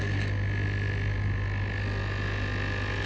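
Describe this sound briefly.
Electric straight-knife fabric cutting machine running with a steady low hum as its upright blade cuts down through a stack of T-shirt fabric layers.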